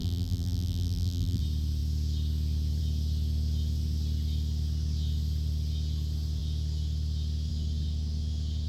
Union Star Rd, West Fork, AR, USA - Late Afternoon under a bridge
Lazy, late afternoon recording from under a bridge as day turns into evening in West Fork, Arkansas. It's about 88 degrees F. There's a small stream running through the large, open-ended concrete box of the bridge. Birds, insects, surprising frogs in the middle, evening cicada chorus starting to come on at the end of the recording. Occasional cars driving overhead and distant propeller planes.